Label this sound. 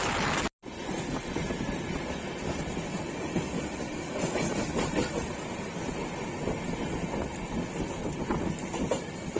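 train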